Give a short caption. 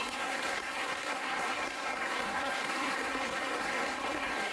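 Studio audience applauding, a steady dense clatter of many hands clapping.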